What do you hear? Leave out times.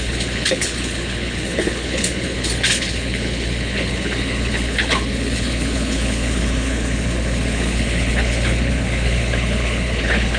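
SANY SY55 mini excavator's diesel engine running steadily under load as the machine crawls through a bamboo thicket.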